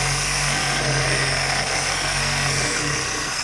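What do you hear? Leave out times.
Reciprocating saw cutting through an old cast iron sewer pipe, running steadily under load.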